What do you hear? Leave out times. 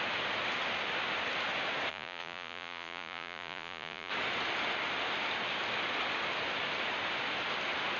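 Steady rain falling on wet brick paving and a puddle.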